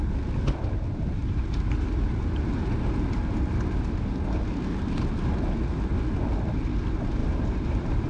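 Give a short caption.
Wind buffeting the microphone in a steady, heavy low rush, from riding into a headwind.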